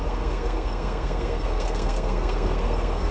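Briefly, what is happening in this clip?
Heritage diesel locomotive running with its train, a steady low engine throb underneath.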